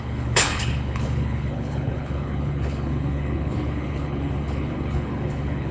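Steady low hum of a workshop, with one sharp knock about half a second in and a few faint light ticks after it.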